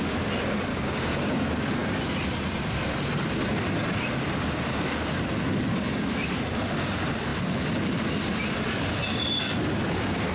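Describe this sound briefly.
BNSF double-stack intermodal freight train rolling past close by: a steady rumble of wheels on rail with clickety-clack, and a few brief high wheel squeals.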